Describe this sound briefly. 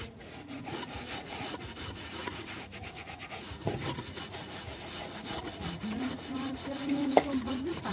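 A hand scrubs the soot-blackened outside of a metal rice pot with gritty grey paste, making a steady, rough rasping of rapid back-and-forth strokes as the soot is scoured off.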